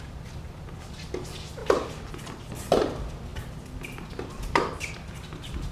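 Tennis ball struck by racquets and bouncing on a hard court during a doubles rally: a string of sharp pocks about one a second, over a steady low hum.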